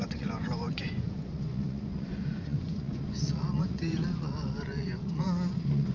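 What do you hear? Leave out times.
Steady low rumble of a car's engine and tyres heard inside the cabin while driving slowly on a rough, wet rural road.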